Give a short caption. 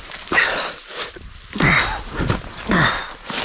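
A man grunting and breathing hard with effort as he drags a deer carcass uphill, several short strained grunts falling in pitch, with the rustle and crunch of dry leaves and brush underfoot and under the carcass.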